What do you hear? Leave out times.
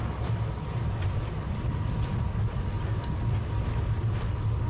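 Steady low rumble of wind on the camera's microphone and bicycle tyres rolling on asphalt during a slow uphill ride.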